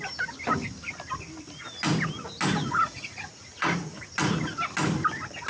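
A flock of RMG heritage chickens clucking softly as they feed, with about seven sharp taps scattered through.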